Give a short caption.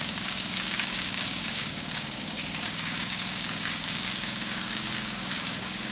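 Streams of water pouring from above and splashing steadily onto a wet concrete floor, a continuous hiss.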